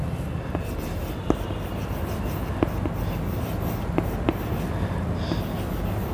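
Chalk writing on a blackboard: faint scratching of the chalk, with a handful of sharp taps as it strikes the board.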